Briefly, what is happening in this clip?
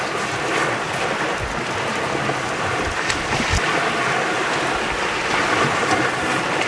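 Wind buffeting the microphone over small waves washing onto a pebble shore, a steady rushing noise.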